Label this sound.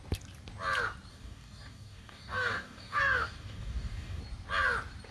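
crow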